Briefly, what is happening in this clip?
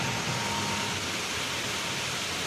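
Model locomotives running on a model railroad layout: a steady rolling hiss of wheels on track, with a faint thin steady whine.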